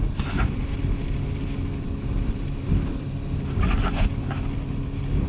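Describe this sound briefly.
Outboard motor on a small boat running at a steady pitch under way, with wind and water rushing past.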